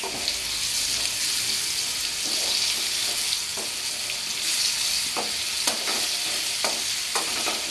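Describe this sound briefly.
Par-boiled potato chunks sizzling as they fry in mustard oil in a non-stick kadai, with a steady hiss and scattered knocks and scrapes from a wooden spatula stirring them against the pan.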